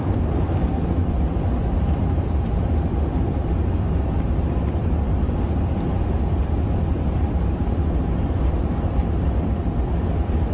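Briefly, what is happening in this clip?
Cabin noise of an Emirates Airbus A380 landing.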